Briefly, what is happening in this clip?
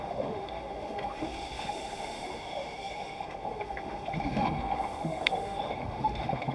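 A scuba diver breathing through a regulator, recorded underwater.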